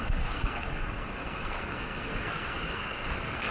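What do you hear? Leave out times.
Shallow sea surf washing and foaming close to the microphone.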